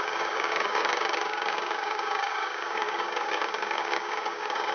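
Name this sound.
lathe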